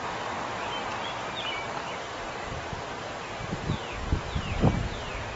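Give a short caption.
Outdoor yard ambience.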